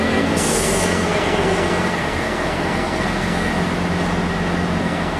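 Diesel multiple unit's engines running steadily as the train pulls out of the station, with a short hiss of air about half a second in.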